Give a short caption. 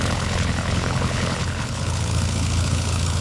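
Van's RV light aircraft's piston engine and propeller at high power, running steady and loud.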